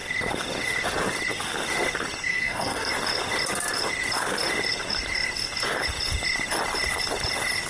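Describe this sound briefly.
Night insects chirping steadily.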